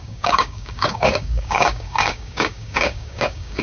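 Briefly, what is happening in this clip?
Close-miked biting and chewing of chunks of natural chalk.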